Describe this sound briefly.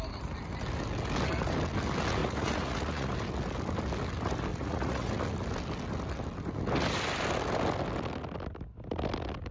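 Road and wind noise of a car driving at speed, heard from inside the cabin: a loud, steady rush with a heavy low rumble.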